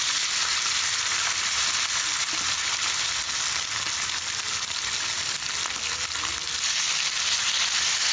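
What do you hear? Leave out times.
Talakitok (trevally) frying in hot oil in a nonstick pan.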